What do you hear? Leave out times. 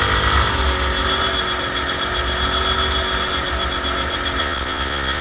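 Linhai ATV engine running steadily while riding along a road at a constant speed.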